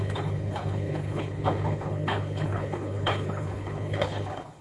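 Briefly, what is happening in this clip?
Candy Grand'O Vita front-loading washing machine tumbling the wash.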